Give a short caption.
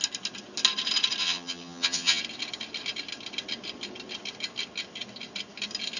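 Ratchet wrench clicking in quick, uneven runs as the cylinder head bolts are run down, with light metal clinks.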